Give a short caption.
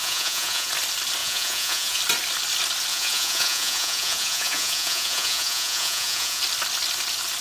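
Beef strips sizzling steadily in hot oil in a stainless-steel skillet while metal tongs turn them.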